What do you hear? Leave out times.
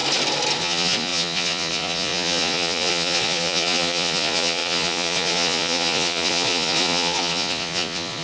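CNC lathe turning a steel workpiece.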